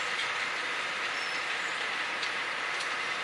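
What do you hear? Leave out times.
Distant tractor working a tilled field: a steady engine drone with faint, scattered clicks.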